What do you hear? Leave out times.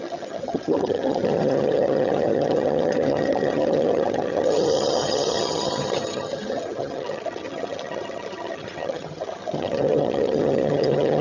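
Scuba diver's regulator breathing heard underwater.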